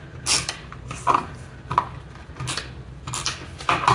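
Tape runner laying adhesive on cardstock in short strokes, with paper being handled between them; a louder cluster of knocks near the end as the plastic tape runner is set down on the table.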